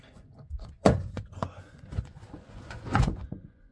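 Knocks, clicks and scraping of hands handling parts inside a car's rear compartment, with two loud thuds, about a second in and again about three seconds in.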